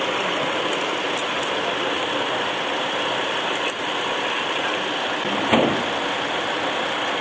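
Steady engine noise of an ambulance idling, with one short thump about six seconds in.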